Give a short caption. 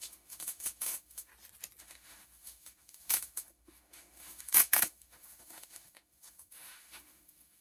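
Velcro on the back of a doll's cloth one-piece outfit being pulled open in a series of short rips, with cloth and plastic rustling between them.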